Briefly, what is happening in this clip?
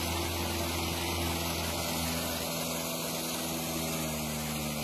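Mahindra farm tractor's diesel engine running under load as it hauls a trolley loaded with soil over a rough dirt track.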